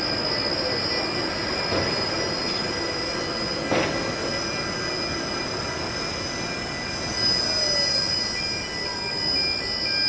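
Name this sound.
toy crane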